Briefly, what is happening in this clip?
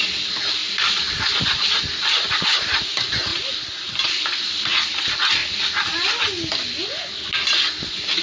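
Thick spiced masala paste sizzling in oil in a nonstick frying pan while a spatula stirs it, giving a steady sizzle with many short scraping strokes and knocks against the pan. The masala is being fried down with its spices.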